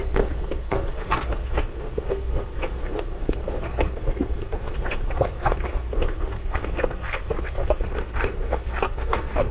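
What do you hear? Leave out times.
Close-miked biting and chewing of linked Vienna sausages: a steady run of rapid wet mouth clicks and squelches.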